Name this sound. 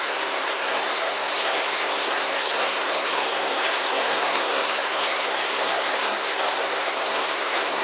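rain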